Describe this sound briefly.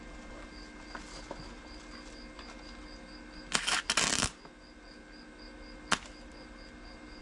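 Flux-core wire-feed welder laying short tack welds on steel angle brackets.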